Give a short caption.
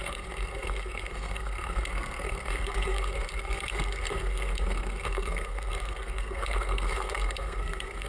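Bicycle rolling over a gravel carriage road: a steady rumble of tyres and wind on the handlebar-mounted microphone, with scattered clicks and rattles from the bike over the stones.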